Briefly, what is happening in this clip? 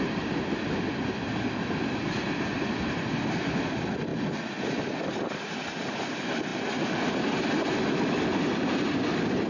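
Freight train of tank cars and covered hoppers rolling past close by: steady, loud noise of steel wheels on the rails.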